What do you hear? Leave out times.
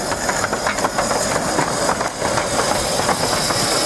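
A 15-inch-gauge one-third-scale steam locomotive running slowly past over pointwork, its wheels clicking over the rail joints.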